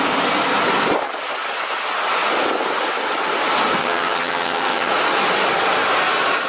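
Sapporo Municipal Subway rubber-tyred train running by at close range: a steady rushing noise with a faint whine. The sound changes abruptly about a second in, then eases off near the end.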